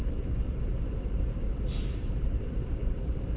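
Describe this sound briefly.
Steady low rumble of a car idling while stopped, heard from inside.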